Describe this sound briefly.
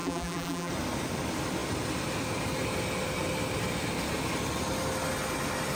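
6N70 mini rice mill running steadily while milling paddy, a dense, even mechanical whir with a few faint steady hums on top.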